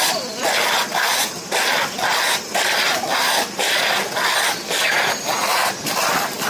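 A broad steel trowel scraping back and forth through wet cement slurry on clay roof tiles, working it into the tile joints. The scraping comes in rhythmic strokes, about three every two seconds.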